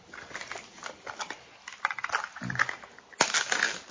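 The crinkly plastic wrapper on a Mini Brands surprise capsule being peeled off and crumpled by hand: irregular crackles, with the loudest burst a little after three seconds in.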